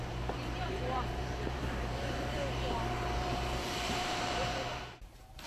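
Steady low hum of a large room's background noise, with faint distant voices over it; it cuts off abruptly about five seconds in.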